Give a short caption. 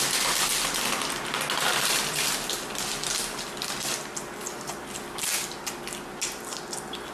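A mouthful of fried chicken nugget and french fry being chewed, with crunches and sharp mouth clicks.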